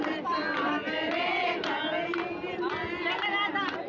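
Women singing a Haryanvi devotional bhajan together, with hand claps keeping the beat about twice a second.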